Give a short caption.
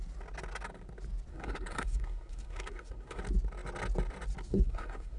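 Ink pens on paper: quick, irregular scratching and tapping strokes of a brush pen and a fine-tipped pen as a sketch is drawn, with a low rumble and a few dull thumps.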